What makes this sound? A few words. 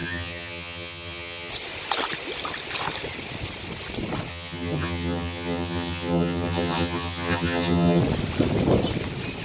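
wind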